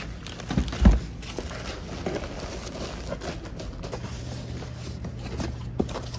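Parcel packing by hand: plastic mailing bags rustling and cardboard postal boxes being folded and handled, with a loud thump about a second in and a sharp knock near the end. A low steady hum sets in about halfway through.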